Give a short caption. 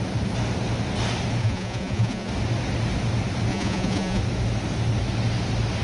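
Water from a hose jetting into wet sand and churning it to slurry, a steady rush, over the constant low drone of a running pump engine.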